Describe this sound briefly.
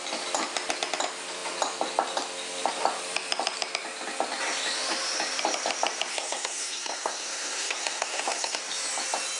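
Wooden mallet striking a wood-carving chisel into a hardwood panel in quick, irregular light taps.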